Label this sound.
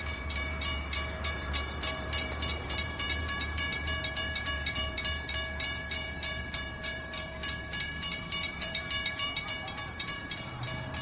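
crossing bell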